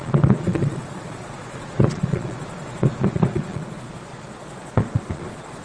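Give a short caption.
Fireworks aerial shells bursting at a distance, a string of sharp booms in clusters.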